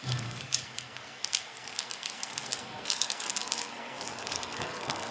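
A small plastic bag of diamond-painting drills being handled between the fingers: the plastic crinkles, with many small irregular clicks and crackles as the bag is worked.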